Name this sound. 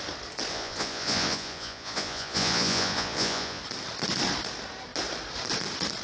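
fireworks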